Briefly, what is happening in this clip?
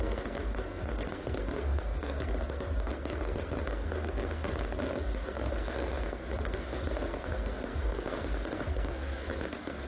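Fireworks display going off continuously, a dense crackling and popping of bursting aerial shells.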